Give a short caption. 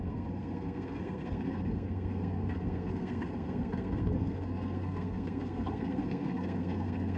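Kubota DC-70 combine harvester's diesel engine running steadily while the machine cuts rice, with a low hum. It grows gradually louder as the harvester approaches.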